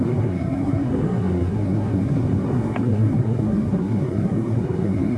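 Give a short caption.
Suzuki Hustler hybrid turbo kei car on the move: a steady low rumble of engine and tyres on the road, with no change in pace.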